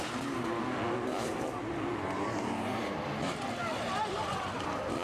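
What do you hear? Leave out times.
Sidecar motocross outfits' engines revving hard as they race over a dirt track, several engines at once, their pitch rising and falling with the throttle.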